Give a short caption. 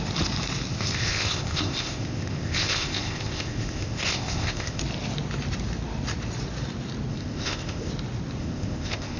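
Bread dough handled on a floured silicone baking mat: faint, irregular sticky tearing and crackling as the soft dough is pulled and pressed, with a few sharper clicks.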